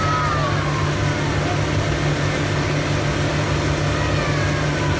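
Motorboat engine running steadily at speed, a low even hum.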